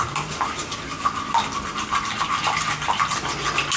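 Eggs being beaten with a black plastic whisk in a glass baking dish: quiet, irregular light clicks and scrapes of the whisk against the glass, one a little louder about one and a half seconds in.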